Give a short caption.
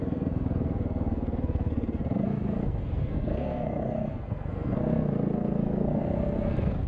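Enduro motorcycle engine being ridden, the revs rising and falling with the throttle.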